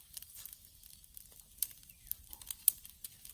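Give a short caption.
Dry twigs snapping and crackling.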